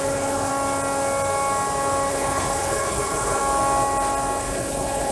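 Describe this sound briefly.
Workshop central dust extraction system running: a steady hum with several fixed whining tones over the noise of moving air.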